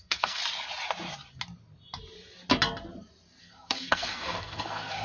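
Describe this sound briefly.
A spoon scraping and knocking against a stainless steel bowl as soft mawa (khoa) is spooned onto ground flaxseed, with several sharp clinks and two longer stretches of scraping.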